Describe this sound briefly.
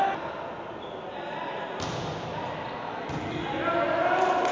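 A volleyball rally in a gymnasium: the ball is struck several times with sharp thuds.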